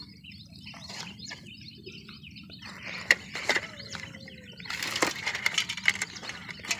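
Birds chirping in the background over scattered rustling and light knocks from fish being handled on a plastic tarp. The rustling and knocks get busier about five seconds in.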